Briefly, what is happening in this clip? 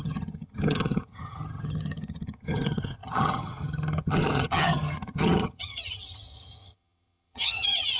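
A big cat growling and roaring in a long series of rough, loud calls.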